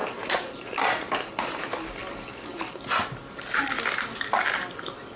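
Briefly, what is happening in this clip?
People eating takeout food: chewing and mouth sounds, with plastic spoons and forks scraping and tapping in aluminium foil trays. The result is a scatter of short clicks and crinkles.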